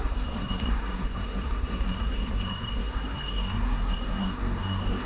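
Pedestrian crossing signal beeping, short high beeps about twice a second while the lights hold traffic for people crossing, over a motorcycle engine idling steadily.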